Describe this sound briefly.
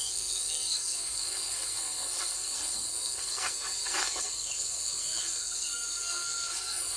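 Insects chirping steadily in a high, continuous drone.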